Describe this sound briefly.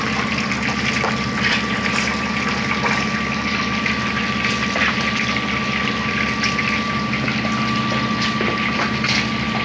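A piece of chicken frying in deep hot oil.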